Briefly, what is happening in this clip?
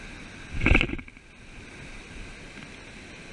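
Shallow surf washing around a wading angler's legs.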